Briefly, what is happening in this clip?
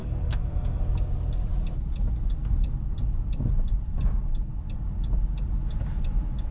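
Dodge Grand Caravan van driving, a steady low rumble of engine and road noise.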